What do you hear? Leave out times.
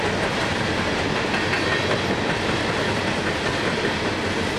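Norfolk Southern coal train of Top Gon coal hoppers rolling steadily past, the steel wheels running on the rails in a continuous, even noise.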